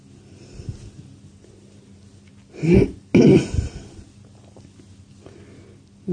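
A woman coughing twice in quick succession, about three seconds in.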